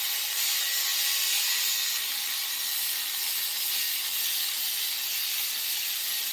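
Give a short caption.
Angle grinder grinding a piece of steel plate, taking the corners off. It comes on suddenly and runs steadily under load.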